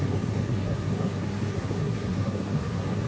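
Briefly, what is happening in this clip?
Apple washing and milling machinery running in a cider press house.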